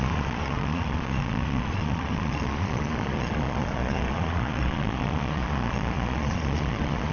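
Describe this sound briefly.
Steady rumble of distant road traffic.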